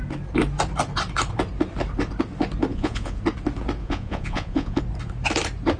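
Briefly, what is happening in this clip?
Close-up wet mouth sounds of eating a soft, translucent piece of seafood: a run of quick sucking and chewing clicks.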